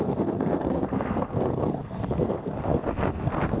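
Strong wind buffeting the microphone, a rumbling rush concentrated in the low end that rises and dips in gusts.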